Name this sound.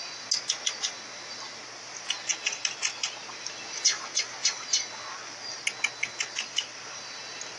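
bird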